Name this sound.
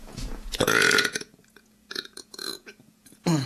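burp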